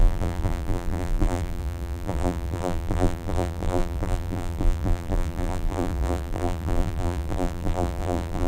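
Flat paintbrush scrubbing oil paint onto canvas in short repeated strokes: a faint scratchy brushing, about three or four strokes a second.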